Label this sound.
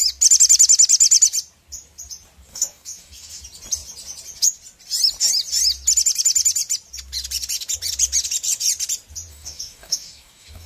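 spiderhunter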